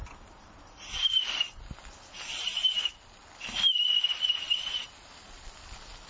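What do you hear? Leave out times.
Brass safety valve on a RETROL SE-02 model steam engine's boiler blowing off in repeated short blasts of hissing steam, each with a whistling tone.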